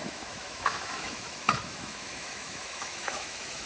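Kick scooter wheels rolling over concrete paving with a steady hiss, and sharp clicks as the wheels cross the joints between the slabs, three times.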